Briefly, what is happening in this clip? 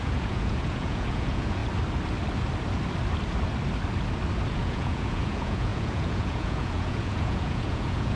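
Steady rush of flowing water, loud and unchanging.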